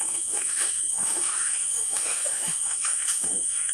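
Wooden spatula stirring thick gooseberry pickle masala in a metal pan: soft, irregular scrapes and knocks. Under them runs a steady high-pitched drone.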